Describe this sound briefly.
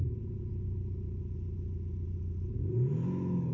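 Porsche Panamera diesel fitted with a Maxhaust Active Sound Booster, its speaker-made sporty exhaust note idling steadily and revved in six short blips.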